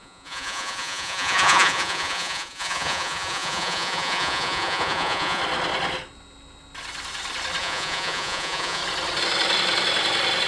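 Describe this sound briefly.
A gouge cutting a spinning ambrosia maple bowl blank on a Laguna wood lathe: a steady cutting noise of shavings coming off the wood over the lathe's running.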